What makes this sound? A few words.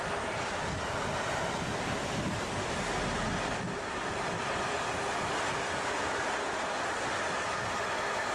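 freight train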